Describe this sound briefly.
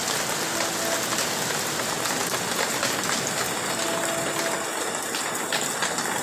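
Steady rain hissing and pattering with scattered drips.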